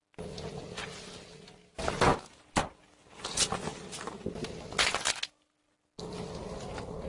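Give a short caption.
A car tyre rolling over and crushing small objects, such as plastic spiky balls, carrot sticks and toothpaste tubes, in a run of short clips.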